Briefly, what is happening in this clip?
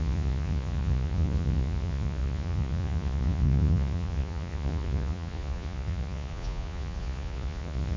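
Steady hiss of heavy rain.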